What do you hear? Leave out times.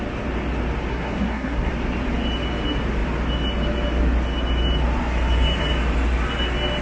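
Low vehicle rumble that grows steadily louder.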